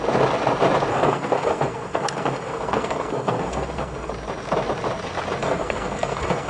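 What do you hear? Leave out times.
Heavy rain falling on a car's roof and windscreen, heard from inside the cabin: a steady hiss with scattered sharper drop hits.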